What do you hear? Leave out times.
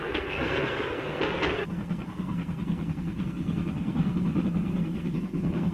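JNR Class D51 steam locomotive.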